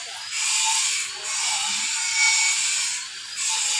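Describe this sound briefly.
Loud, high buzzing drone that starts suddenly and holds steady.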